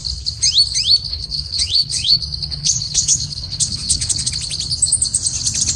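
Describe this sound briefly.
Sunbird calls.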